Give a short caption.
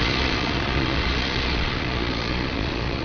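Boeing 727's hush-kitted Pratt & Whitney JT8D jet engines idling.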